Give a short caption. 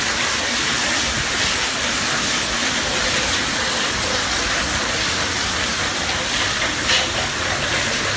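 Heavy hurricane rain and wind, a steady dense hiss with an unsteady low rumble underneath.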